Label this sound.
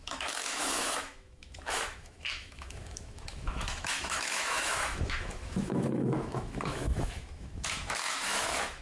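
impact wrench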